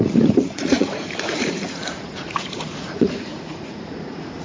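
Water splashing and sloshing around a kayak, with a few knocks in the first second and one short, sharp low plunk about three seconds in.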